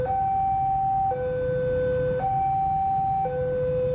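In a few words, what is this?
level crossing alarm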